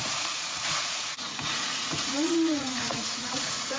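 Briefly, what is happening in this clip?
Beef and chopped onion sizzling in a hot stainless-steel wok while a metal spatula stirs and scrapes the pan, with several short scrapes or knocks.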